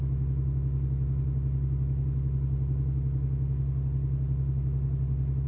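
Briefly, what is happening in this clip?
Irish Rail 29000 class diesel multiple unit heard from inside the passenger saloon while under way: a steady low drone from the underfloor diesel engine and running gear, with a strong deep hum and no change in pitch or level.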